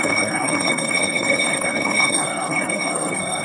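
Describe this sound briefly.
D9E-class diesel locomotive approaching with a ballast train.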